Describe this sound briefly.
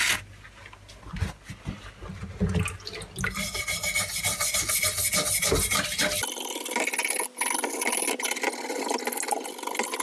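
Brush scrubbing rust off the head of an Estwing steel claw hammer soaked in a shallow tub of liquid, quick back-and-forth rubbing strokes with light sloshing.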